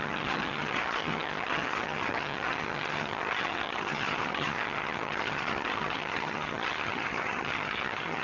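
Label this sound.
audience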